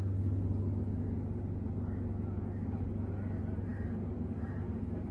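Steady low engine hum with a deep, even rumble.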